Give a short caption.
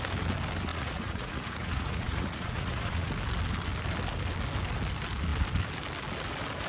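Steady rain falling, an even hiss throughout.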